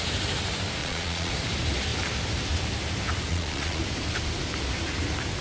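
Wind buffeting the microphone of a handheld camera carried by someone walking, a steady low rumble with faint ticks.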